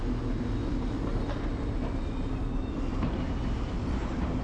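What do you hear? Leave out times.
Apollo Explore electric scooter riding on city streets, heard from its handlebars: a steady rumble of wheels on the road and wind on the microphone, with a wavering motor whine.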